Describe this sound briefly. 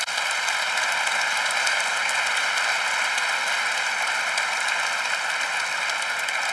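Audience applauding.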